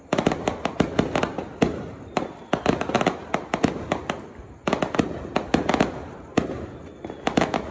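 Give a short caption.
Aerial fireworks bursting overhead in rapid, dense volleys of sharp bangs and crackles, with brief lulls between the volleys.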